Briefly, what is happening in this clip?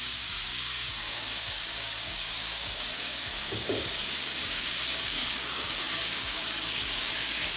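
Bath tap running water into a bathtub.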